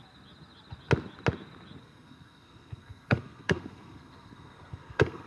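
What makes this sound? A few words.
fireworks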